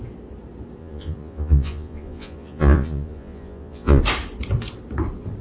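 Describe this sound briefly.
Kittens' paws thumping and skittering on a hardwood floor as they run, pounce and land.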